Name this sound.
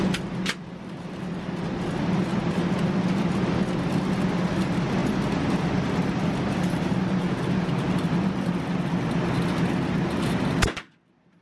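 gunshot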